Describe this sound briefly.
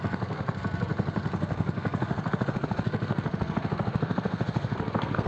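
New Lifan KP230 8 hp single-cylinder four-stroke engine catching and running steadily on its first run, quiet and even, its idle just raised a little with the idle screw.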